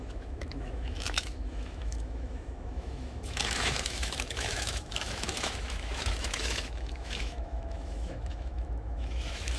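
Thin plastic sheeting crinkling and rustling as it is pushed aside and lifted, loudest for a few seconds starting about three seconds in and again near the end, over a steady low rumble.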